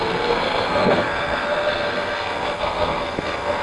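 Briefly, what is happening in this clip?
Whine of a radio-controlled rock buggy's electric motor and gears, running steadily and creeping slowly up in pitch, over a noisy bed with scattered sharp clicks from the tyres on the gravel road.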